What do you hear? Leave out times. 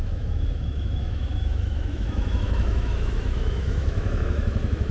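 City street traffic with motorcycles and cars running past under a steady low rumble, with faint voices of people in the background.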